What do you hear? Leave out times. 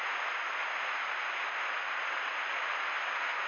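Waterfall and mountain stream rushing: a steady, even wash of falling water.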